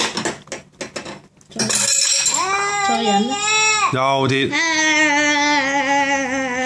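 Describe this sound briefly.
A toddler's voice: a few light taps and clicks of a plastic spoon on the high-chair tray.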